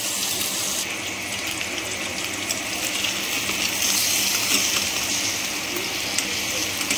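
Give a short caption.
Onion, tomato, ginger and garlic sizzling as they fry in hot oil in a pan.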